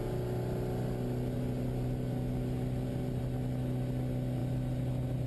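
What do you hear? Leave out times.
Classic Mini's race-tuned A-series four-cylinder engine heard from inside the cabin, pulling steadily on the road.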